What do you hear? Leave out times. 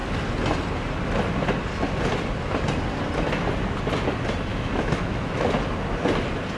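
Freight train of open wagons rolling on the rails.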